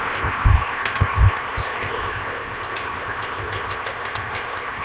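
Scattered clicks of a computer mouse and keyboard, a few with a dull knock in the first second and a half, over a steady hiss with a faint steady tone.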